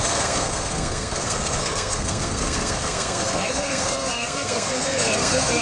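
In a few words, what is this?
reaper engine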